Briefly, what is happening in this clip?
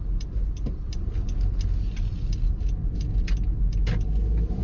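Car on the move, a steady low rumble of engine and road.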